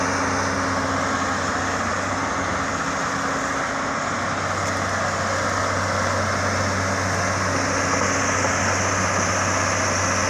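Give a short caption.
Hyundai crawler excavator's diesel engine running steadily.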